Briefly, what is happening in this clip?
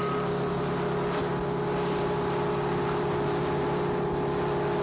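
Inside a MAN articulated trolleybus: a steady electric hum of several fixed tones over a low rumble, with no change in pitch.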